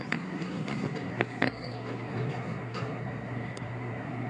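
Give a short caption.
Century elevator running.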